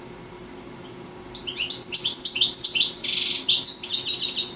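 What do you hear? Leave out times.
European goldfinch singing.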